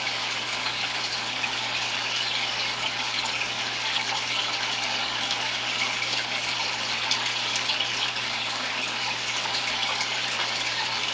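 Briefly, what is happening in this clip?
Aquarium filter running, its water splashing and trickling steadily into the tank, over a steady low hum.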